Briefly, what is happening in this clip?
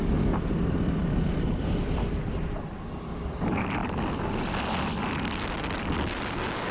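Wind and road noise from a moving scooter, the wind buffeting the microphone.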